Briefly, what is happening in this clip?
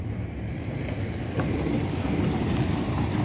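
Toyota pickup truck driving past on dirt ground.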